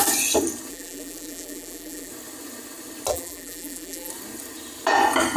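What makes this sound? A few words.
spatula stirring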